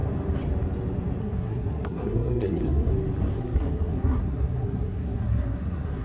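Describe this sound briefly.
Electric train running on rails: a low rumble with clicks of the wheels over rail joints and faint tones that glide in pitch.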